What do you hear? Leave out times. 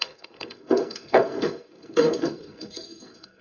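Large plastic zip-top bag crinkling and rustling as it is handled, in several short bursts.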